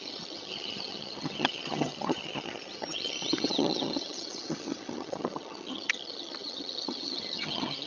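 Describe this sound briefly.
Monsoon hillside ambience: birds chirping over a faint hiss.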